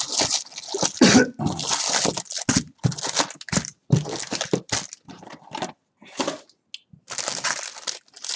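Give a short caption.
2018 Bowman Jumbo trading-card box being opened and its foil packs handled and set down.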